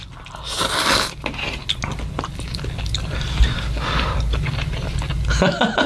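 Instant hot pot noodles being slurped and chewed. There is a loud slurp about half a second in, then quieter chewing, then a quick run of rapid slurping pulses near the end.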